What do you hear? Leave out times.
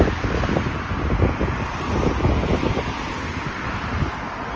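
Wind buffeting the microphone in irregular low rumbling gusts, over the sound of car traffic on the road alongside.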